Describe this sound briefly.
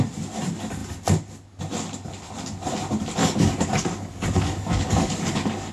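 Cardboard packaging being handled: a box lid lifted off and inner cardboard flaps slid and pulled out, with scattered rustles, scrapes and sharp knocks of card against card and the table.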